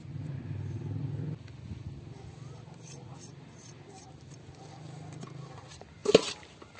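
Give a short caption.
A metal spoon clinking against a large steel bowl as chopped vegetables are stirred.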